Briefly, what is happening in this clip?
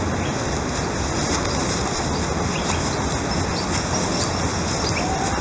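Steady outdoor background noise of a summer meadow, an even hiss with a few faint chirps and light ticks scattered through it.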